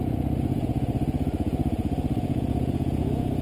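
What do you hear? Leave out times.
Dual-sport motorcycle engine running at a steady low throttle with an even, unchanging beat while the bike wades through a shallow river.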